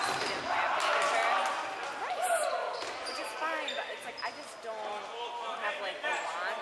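Dodgeballs bouncing and smacking on a hardwood gym floor in a fast rally, several sharp hits scattered through the moment, over players shouting in an echoing gymnasium.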